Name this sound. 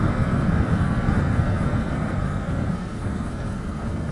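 bicycle wind noise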